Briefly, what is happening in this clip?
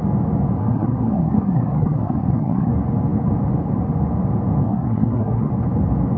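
Steady low rumble of a car driving at a constant pace: road and engine noise.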